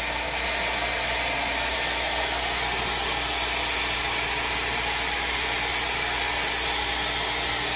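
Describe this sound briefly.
Handheld hair dryer running steadily, a constant airy rush with a low hum, blowing heat onto tail light protection film to soften it.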